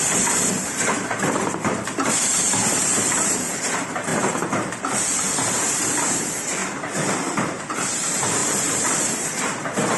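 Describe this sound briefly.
Automatic paint brush ferrule-making machinery running with a steady mechanical clatter.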